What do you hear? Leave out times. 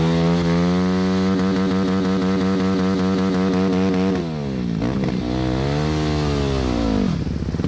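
Four-stroke single-cylinder dirt bike engine being ridden hard along a rough trail.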